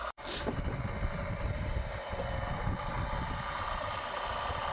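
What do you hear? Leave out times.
Scale 1:10 RC GMC 8x8 truck's electric motor and gears whining steadily as it drives through mud.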